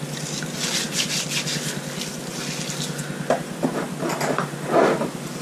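Hands rubbing salt into raw horse-meat ribs: gritty, scratchy rubbing strokes, with a few louder handling strokes about three and a half and five seconds in.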